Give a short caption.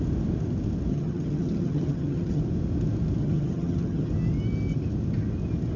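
Steady cabin noise inside a Boeing 737 Next Generation airliner on its landing approach: a constant low rumble of the CFM56 engines and the airflow over the airframe, with the flaps extended.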